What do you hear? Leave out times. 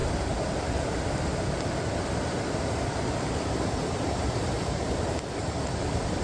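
Fast-flowing river water close to the microphone: a loud, steady rush with no break.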